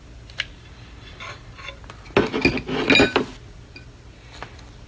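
A hot glue gun set down on a glass plate: a quick cluster of clinks and knocks about two and a half to three and a half seconds in, after a few faint ticks.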